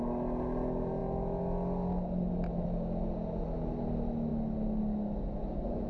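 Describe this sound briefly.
Nissan 350Z's V6 engine pulling hard. Its pitch climbs steadily through the revs and drops back at each gear change, several times.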